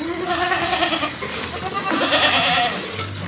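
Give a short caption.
Herd of goats bleating, several overlapping calls.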